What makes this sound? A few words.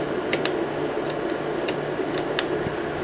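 signal generator knob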